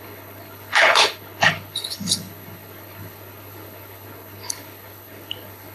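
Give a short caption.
Scattered light plastic clicks and taps from handling a spinning-top toy and its launcher.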